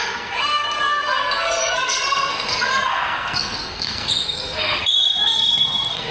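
Live basketball game sounds in a large gym: the ball bouncing on the hardwood floor, short high squeaks of sneakers, and players and spectators calling out. A steady high-pitched tone starts near the end.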